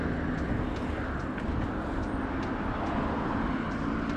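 Steady wind rush on the microphone and tyre noise from a mountain bike rolling along a city bike lane, with road traffic running alongside and a few faint clicks.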